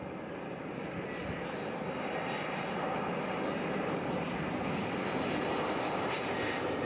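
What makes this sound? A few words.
jet airliner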